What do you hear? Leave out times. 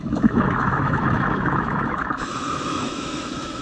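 A scuba diver breathing underwater through a regulator.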